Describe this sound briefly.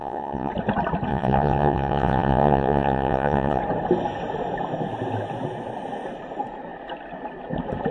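Scuba regulator exhaust bubbles gurgling and hissing underwater, coming in surges as the divers breathe out.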